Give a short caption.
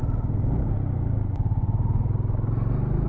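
Motorcycle engine running steadily while riding, heard from on board.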